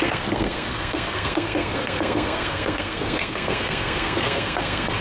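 Wooden spoon beating a thick mashed-potato batter in a stainless steel bowl: irregular knocks and scrapes of the spoon against the bowl, over a steady hiss.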